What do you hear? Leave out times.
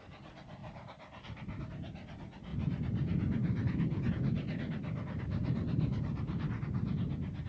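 Narrow-gauge steam locomotive Axe working a goods train away, its exhaust beating in quick, even chuffs.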